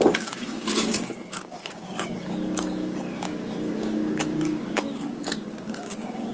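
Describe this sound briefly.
A person chewing and biting raw salted snakehead fish up close, with many sharp wet mouth clicks and smacks.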